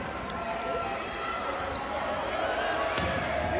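A volleyball struck during a rally, with a thump near the start and another about two and a half seconds in, over steady crowd chatter and calls.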